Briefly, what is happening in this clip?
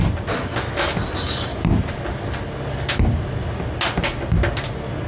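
Hands slapping and patting a ball of bakarkhani dough flat on a wooden table.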